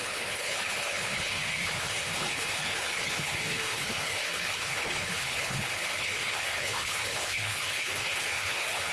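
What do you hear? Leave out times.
Chicken pieces sizzling steadily in a nonstick frying pan while being stirred with a wooden spatula. The spatula knocks against the pan now and then.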